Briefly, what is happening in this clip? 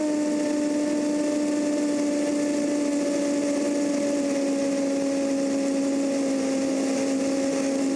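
Cessna 172N's four-cylinder Lycoming engine and propeller running in flight, heard from outside the fuselage with wind rushing past the microphone: a steady drone with a strong hum.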